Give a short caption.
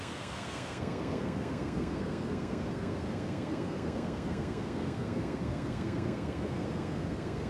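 Steady rushing of water pouring over a rocky waterfall and the rapids below it, an even roar with no let-up.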